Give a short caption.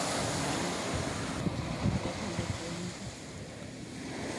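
Small surf breaking and washing up on a sandy shore, with wind rumbling on the microphone.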